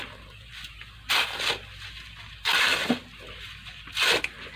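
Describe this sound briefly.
Steel shovel scraping into a pile of sand, scooping it up.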